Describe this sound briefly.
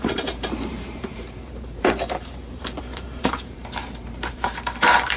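Small hard objects being handled and set down: scattered clicks and clinks.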